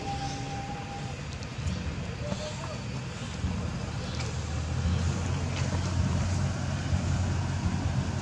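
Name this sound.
vehicle engine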